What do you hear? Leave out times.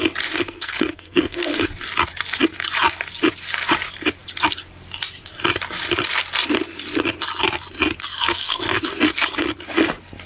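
A mouth chewing finely crushed ice, with a dense, unbroken run of sharp crunches heard close up.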